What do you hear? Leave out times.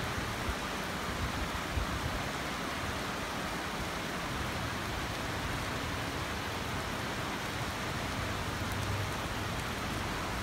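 Heavy rain falling steadily, a constant even hiss.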